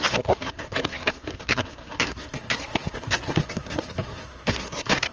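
Small red-handled snips cutting copper wire into short pieces: a run of sharp, irregular clicks, several a second.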